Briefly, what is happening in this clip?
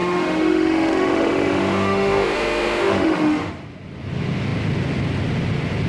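427 cubic-inch small-block Ford V8 with a hydraulic roller camshaft and Holley Terminator X fuel injection running under load on an engine dynamometer. A few quick revs come first.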